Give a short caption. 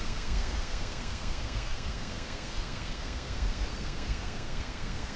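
Steady rushing hiss of wind on the microphone, with a low rumble underneath and a rustle of dry woodland through it.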